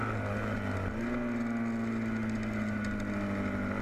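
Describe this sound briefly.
Racing motorcycle engine at high revs, heard from a camera mounted on the bike, with rushing wind.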